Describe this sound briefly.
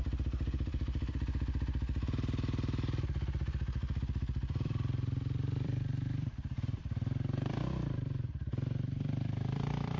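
Yamaha dirt bike engine running low and steady, with a few step changes in pitch.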